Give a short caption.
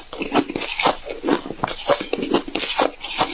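Close-miked biting and chewing of a frosty block of shaved ice. Rapid, dense crunching and scraping go on without a break.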